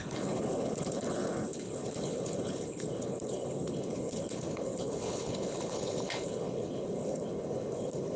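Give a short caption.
A steady high insect buzz outdoors.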